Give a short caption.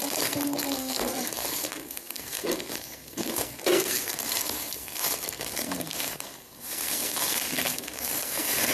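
Thin black plastic parcel bag crinkling and rustling, irregular and continuous, as it is handled and torn open by hand.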